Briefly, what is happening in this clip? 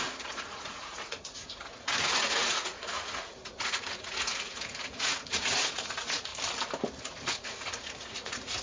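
Dry spaghetti strands clattering and clicking against each other and a stainless steel pot as handfuls are put in, in several louder bursts, with a plastic pasta packet crinkling.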